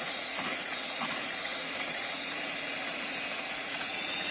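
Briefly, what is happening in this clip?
Electric hand mixer running steadily at one speed, its beaters churning through cake batter in a bowl, with an even motor whine that holds one pitch.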